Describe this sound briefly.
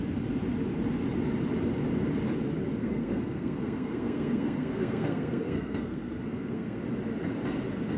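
R46 subway train pulling out and running past along the platform.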